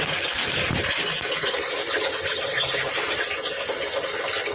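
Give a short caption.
Water running and trickling steadily.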